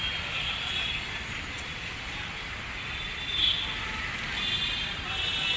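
Outdoor street background: a steady low rumble of road traffic, with a brief higher sound about three and a half seconds in.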